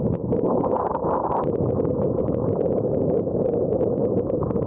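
Strong wind buffeting the microphone, mixed with choppy water slapping and splashing, as a loud, steady rush with frequent crackles. It cuts out completely for an instant near the end.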